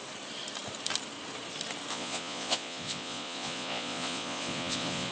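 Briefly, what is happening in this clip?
Bicycles coasting downhill on an asphalt road: steady tyre and wind noise.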